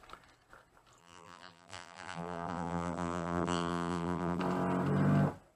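A steady low droning tone from a horror film's soundtrack swells louder for about three seconds, then cuts off suddenly.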